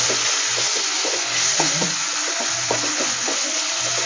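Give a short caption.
Green beans and tomato sautéing in hot oil in a nonstick kadai: a steady sizzle, with a wooden spatula stirring and scraping the pan in frequent short clicks and scrapes.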